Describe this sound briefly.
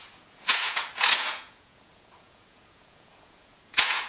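Gun actions being worked over and over: sharp metallic clacks, mostly in quick pairs of open and close, repeated with short gaps throughout. In the later part it is the lever of a brass-framed lever-action rifle being cycled.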